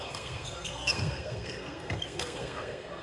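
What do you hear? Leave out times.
Badminton rally sounds in a large indoor hall: sharp smacks of rackets striking the shuttlecock, short high shoe squeaks on the court floor, and a background of players' voices.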